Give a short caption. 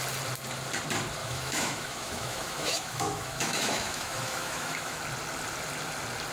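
Potato chips deep-frying in hot oil in an aluminium pot, browning late in the fry: a steady sizzle with a few sharp crackles.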